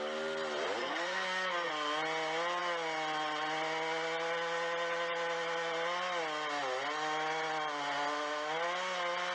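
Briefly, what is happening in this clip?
Large two-stroke chainsaw cutting through a thick willow trunk, held at high revs.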